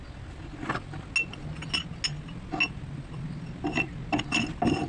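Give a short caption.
A drill bit boring through a steel tube.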